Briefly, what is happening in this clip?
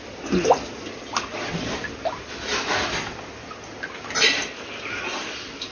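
Water dripping and splashing from a rohu as it is lifted out of a plastic crate of water, with a few short bursts of splashing and handling.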